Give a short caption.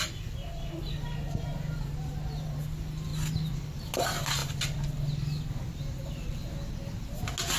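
Metal serving spoon clinking against an aluminium pot as cooked rice is scooped out and served onto banana leaves.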